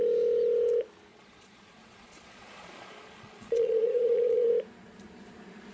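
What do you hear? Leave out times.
Telephone network tones.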